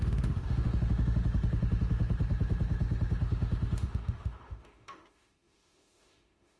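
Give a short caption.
Royal Enfield single-cylinder motorcycle engine running loud through its exhaust.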